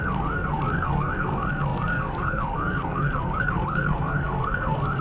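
Police car siren wailing in its fast yelp pattern, rising and falling about three times a second, over the rumble of the car's engine and tyres during a high-speed pursuit.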